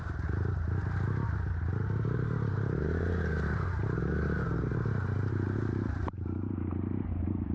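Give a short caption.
Honda CRF dirt bike's single-cylinder four-stroke engine running under changing throttle as the bike rides up a shallow stream, with water splashing and rocks clattering under the tyres.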